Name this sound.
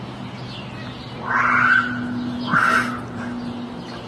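animal call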